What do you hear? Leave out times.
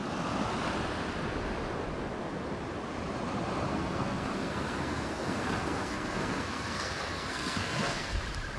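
Small surf breaking and washing up a shell beach: a steady rush of water that swells and eases, with wind buffeting the microphone.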